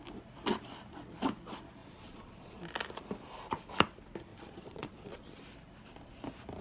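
Small knife slitting packing tape on a cardboard shipping box while the box is handled: scattered short scrapes, taps and tearing sounds, the sharpest about three and a half seconds in.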